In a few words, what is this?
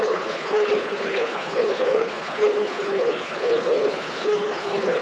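dove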